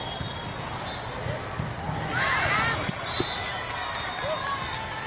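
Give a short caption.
Indoor volleyball match in a large hall.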